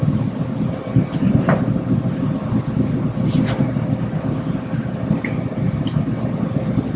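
Room tone: a steady low hum with a faint constant tone above it and a few faint, scattered clicks.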